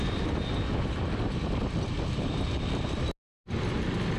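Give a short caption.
Motorcycle riding at road speed, with steady engine, tyre and wind noise. Traffic horns sound over it.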